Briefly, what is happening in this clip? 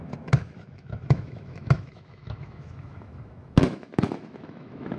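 Aerial firework shells going off in a display.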